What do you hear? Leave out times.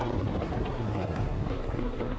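Porsche 718 Cayman's turbocharged 2.0-litre flat-four heard from inside the cabin under hard track driving.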